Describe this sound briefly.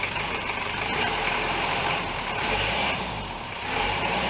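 Toyota 3B 3.4-litre four-cylinder diesel with a TD05H turbocharger, running steadily.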